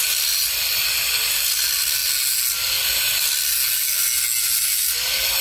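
Angle grinder with a thin cutting disc running and cutting through a steel tube: a steady grinding hiss.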